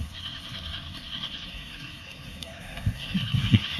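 A grazing flock of sheep and goats, with one clear bleat about two and a half seconds in, lasting about half a second. Near the end come several dull low thumps, louder than the bleat.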